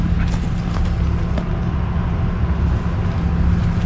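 Footsteps on dry grass and dirt, a few faint irregular crunches, over a low rumble of wind on the microphone and a steady low hum.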